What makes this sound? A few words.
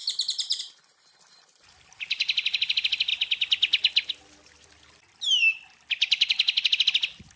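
songbird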